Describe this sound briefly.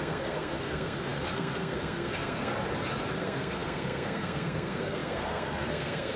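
A turntable stretch-wrapping machine running, turning a load while plastic film unwinds onto it. A steady mechanical noise with no pauses.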